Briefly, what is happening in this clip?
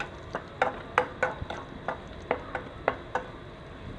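Metal ladle stirring chopped aromatics in oil in a metal pan, scraping and clinking against the pan bottom in irregular bursts of sharp clicks.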